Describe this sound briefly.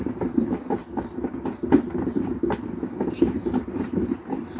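Carp boilies rolling and tumbling around inside a plastic bucket as it is swirled, a continuous dense rattle of many small knocks. The baits are being rolled in powder to build up their coating.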